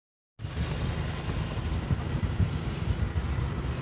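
Car cabin noise while driving slowly: a steady low rumble of engine and tyres, heard from inside the car, starting about half a second in.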